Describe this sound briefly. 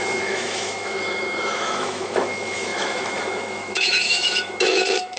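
Electric potter's wheel running steadily, its motor giving a high whine over a low hum while wet clay is thrown.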